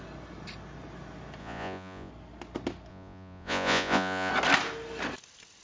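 Canon Pixma MG2522 inkjet printer printing its print-head alignment page. Scattered clicks from the mechanism are followed, about four seconds in, by a louder stretch of mechanical whirring and clicking as the paper feeds and the print head moves. Near the end the sound gives way to a faint, steady high hiss.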